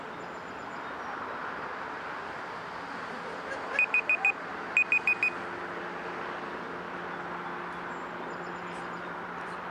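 Two quick sets of four short, high-pitched beeps, about a second apart, over a steady rushing background noise.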